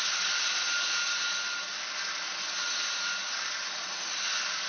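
Vacuum motor of a Sovda de-stoner coffee bean lift running steadily, with the rushing hiss of air and coffee beans being sucked up the conveying tube. A faint whine fades out a little past halfway.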